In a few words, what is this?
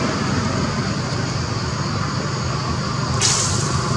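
vehicle engine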